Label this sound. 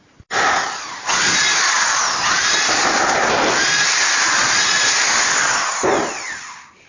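power drill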